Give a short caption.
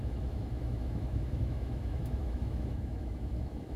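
Car driving along a road: a steady low rumble of engine and tyre noise.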